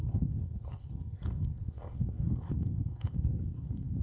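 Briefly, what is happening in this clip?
Footsteps along a dirt and gravel path.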